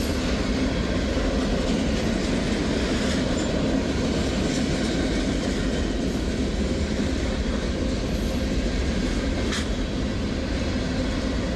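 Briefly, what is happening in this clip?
Freight cars of a mixed manifest train rolling past at steady speed: a continuous rumble of steel wheels on rail with rhythmic clatter over the rail joints, and a few brief high squeals from the wheels.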